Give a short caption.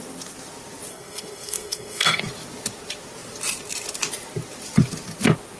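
Foam adhesive tape and a paper strip handled on a cutting mat: the tape pulled off its roll and pressed down in layers.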